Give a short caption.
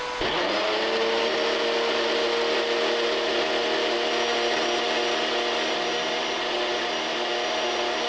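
Upright vacuum cleaner running steadily.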